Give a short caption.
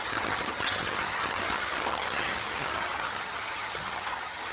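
Ice hockey skates scraping and carving the ice, with sharp clacks of sticks on ice and puck, starting at a faceoff.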